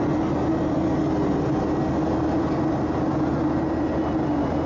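Steady cabin drone of a jet airliner in flight: engine and airflow noise with a constant hum.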